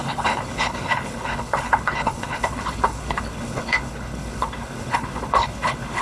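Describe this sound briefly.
Metal parts of a 1960s Duncan Duplex parking meter clinking, clicking and knocking as the dome housings are handled and fitted back onto the mechanisms. Scattered sharp clicks and taps.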